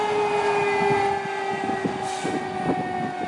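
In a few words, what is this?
siren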